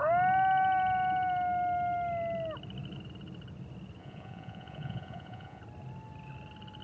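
Wolves howling. One near howl swoops up and holds a long, slowly falling note for about two and a half seconds. A fainter howl follows about four seconds in. A steady, fast-pulsing high trill and a low rumble run behind them.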